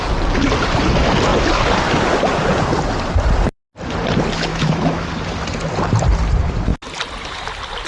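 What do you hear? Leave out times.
Water splashing and trickling around a sea kayak as the paddle dips in, with shallow sea water lapping against rocks.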